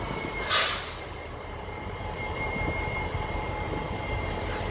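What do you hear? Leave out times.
EMD SD40E diesel locomotive rumbling along at low speed.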